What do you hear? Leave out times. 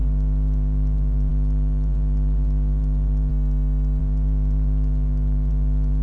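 Hotpoint Aquarius WMA46P washing machine paused with its drum at rest during the soak and main-wash stage, giving off only a steady, unchanging low electrical hum.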